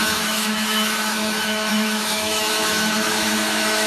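Oscillating multi-tool with a triangular sanding pad and 60-grit paper, sanding old varnish off a solid walnut chair frame: a steady buzzing hum with the rasp of the paper on the wood, unchanged in pitch throughout.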